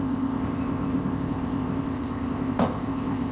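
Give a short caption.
Steady low background hum.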